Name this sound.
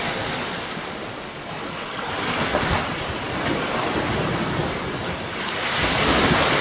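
ocean waves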